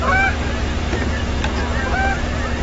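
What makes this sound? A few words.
goose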